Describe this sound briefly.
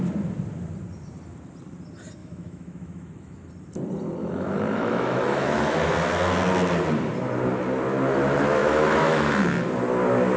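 Sport motorcycle fitted with a LeoVince aftermarket exhaust, its engine revving and changing pitch as it rides up and down.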